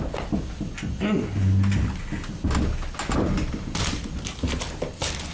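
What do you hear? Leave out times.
Irregular knocks, scuffs and footsteps of performers moving about a stage among wooden chairs.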